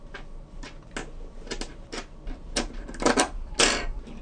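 Carbon-fibre drone frame arms clicking and clattering as they are slotted over the upright screws of the bottom plate and against one another: a string of irregular light taps, with a few louder clacks in the second half.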